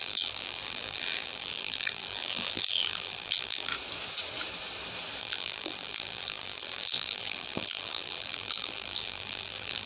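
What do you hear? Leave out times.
Eating with the hands from stainless steel plates.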